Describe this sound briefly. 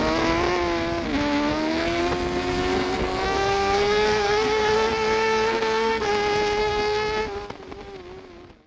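Racing motorcycle engine heard close up from an onboard camera at speed on a track, revs rising and falling through the lap.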